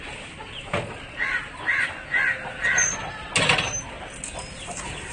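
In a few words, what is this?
birds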